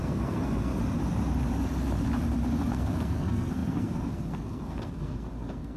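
A passing vehicle's low rumble that swells about halfway through and then fades away, with scattered sharp clicks on top.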